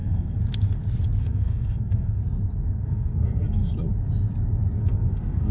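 Car road noise heard from inside the cabin: a steady low rumble of the engine and tyres as the car drives slowly along a narrow road, with a few light clicks and knocks about half a second in.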